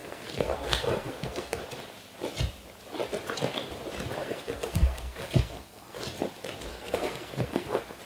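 Footsteps and shuffling on padded gym mats, with several dull thuds as two gloved fighters step and drop their level.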